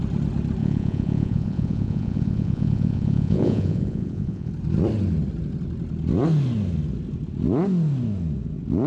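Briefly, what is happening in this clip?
Kawasaki Z900's inline-four engine through an Akrapovic shorty slip-on exhaust, revved while standing: about a dozen throttle blips that rise and fall back to a steady idle.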